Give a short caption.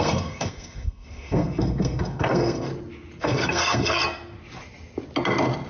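Handling noise from a length of steel bar stock being picked up and moved around: a few separate scraping, rubbing bursts, with no saw running.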